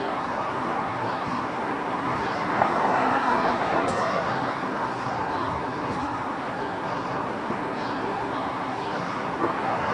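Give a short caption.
Distant city street ambience: a steady hum of traffic with birds chirping over it in short, repeated calls.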